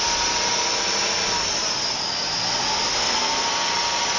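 2002 Dodge Caravan's 3.3-litre V6 idling steadily, heard close up in the open engine bay, with a thin high-pitched whine over the engine noise. It runs evenly without knocks or misses, a sign of an engine in good running order.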